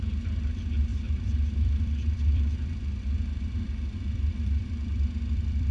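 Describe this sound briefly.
Cockpit noise of a Cessna Citation X business jet on approach: a steady, loud, low rumble of airflow and its twin turbofan engines, with a steady hum above the rumble.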